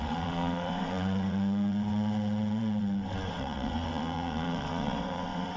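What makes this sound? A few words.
scooter engine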